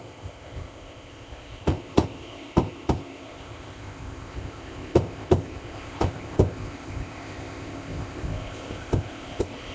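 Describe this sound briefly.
Elizabeth line Class 345 electric train running past along the platform, with a steady rumble and sharp wheel clicks in quick pairs as the bogies cross the rail joints.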